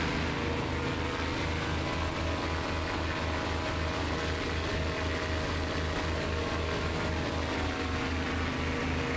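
Hovercraft engine and thrust fan running steadily at cruising speed, heard from on board: a low drone pulsing about four times a second, with a hiss of wind and spray over it.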